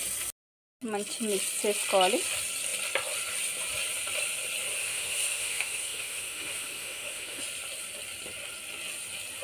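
Onion, green chilli and curry-leaf masala sizzling steadily in hot oil in a pan while a spatula stirs it.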